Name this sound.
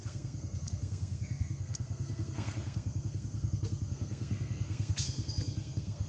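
engine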